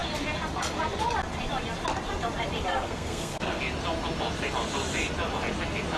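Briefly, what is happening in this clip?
Ambience of a small noodle shop open onto the street: several voices talking in the background over a steady low traffic hum, with a few sharp clicks and knocks.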